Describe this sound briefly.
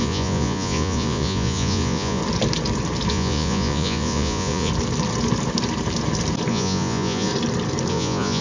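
Sliced onions sizzling and crackling in hot oil in an aluminium kadai.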